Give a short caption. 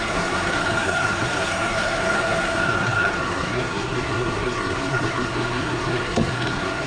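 Tractor engine running steadily at idle.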